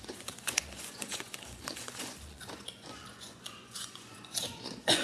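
Someone biting into and chewing kettle-cooked potato chips, with many small, crisp crunches. A brief voice sound near the end is the loudest moment.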